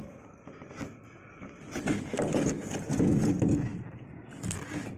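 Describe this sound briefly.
Irregular handling noise on a plastic washing machine tub: knocks, scrapes and rustling.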